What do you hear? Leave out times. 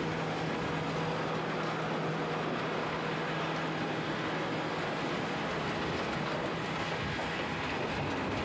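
Self-propelled forage harvester and tractors running in a maize field: continuous diesel engine and machinery noise with a steady whine from the chopping and blowing gear.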